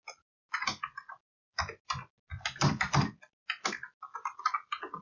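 Typing on a computer keyboard: a run of faint, irregular keystrokes.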